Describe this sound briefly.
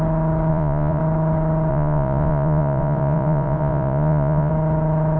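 Car engine droning at one steady, unchanging pitch with its overtones, held at a constant engine speed.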